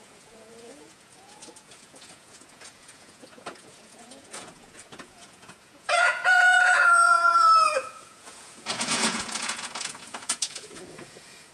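A rooster crowing once, about five and a half seconds in: a loud crow of about two seconds that holds its pitch and drops at the end. Faint hen clucking comes before it, and a short scuffling noise about a second after it.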